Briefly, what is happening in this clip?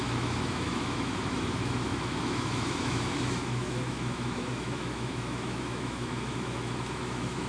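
An engine running steadily with a low drone over a hiss of outdoor noise.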